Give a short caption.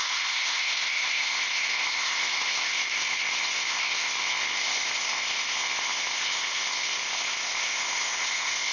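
Milwaukee power tool grinding away a metal mounting boss on the front of a Ford 4.6 3V V8 so a power steering pump will clear. It is a steady, high-pitched grinding with only brief dips.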